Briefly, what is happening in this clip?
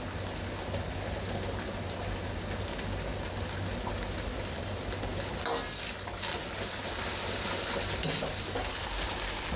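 Metal ladle scraping and clanking in a wok while a liquid sauce sizzles and bubbles over the flame.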